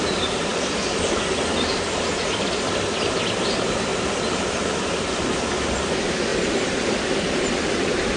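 Steady rush of a forest stream, with faint bird chirps now and then.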